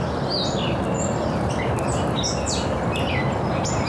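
Small birds chirping and twittering in quick, short calls, over a steady background rush of outdoor noise.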